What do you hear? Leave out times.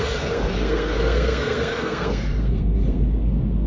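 Grit-blasting nozzle with a steady, loud rush of compressed air and abrasive striking a steel truck chassis frame, stripping blue paint and rust.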